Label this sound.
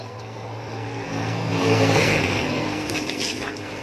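vehicle engine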